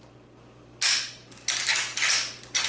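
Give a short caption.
Marlin 1895 .45-70 lever-action rifle's action being worked in a function test. Sharp metallic clicks.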